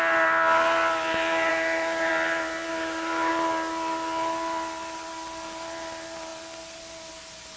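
A racing Evinrude V4 two-stroke outboard with tuned stacker exhausts runs at a steady high pitch at speed and fades away over the several seconds until it is barely audible.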